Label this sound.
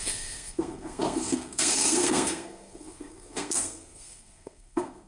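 cordless drill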